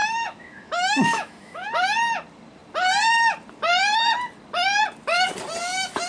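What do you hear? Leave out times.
Juvenile Australian magpie begging for food.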